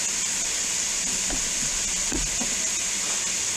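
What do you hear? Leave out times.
Diced bacon sizzling steadily as it renders in cooking oil in a pot on the stove.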